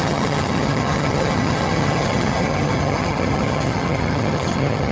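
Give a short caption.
Freight train of tank-container wagons rolling past on the rails, with its BLS Re 425 electric locomotive pushing at the rear.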